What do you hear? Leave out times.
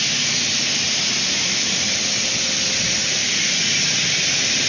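Steel wire drawing machine running at speed, a steady, loud hissing whir with most of its sound in the high range, from the wire racing over the capstan and guide pulleys onto the take-up.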